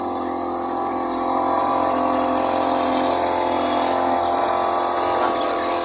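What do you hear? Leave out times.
Small motorboat engine running steadily at low speed.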